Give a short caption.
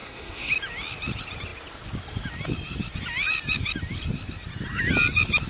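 Birds calling over and over.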